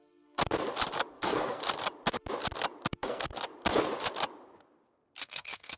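Mossberg Maverick 88 pump-action shotgun firing: a rapid run of loud shots, many in quick succession, starting about half a second in. After a brief pause there is a last short cluster of shots near the end.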